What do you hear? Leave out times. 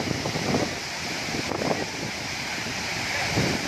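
Steady rush of a tall waterfall's water crashing into its plunge pool, with wind buffeting the microphone in uneven gusts.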